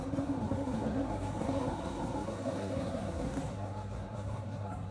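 Steady low mechanical drone with a few held tones, unchanging throughout.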